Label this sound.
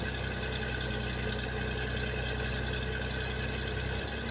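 model train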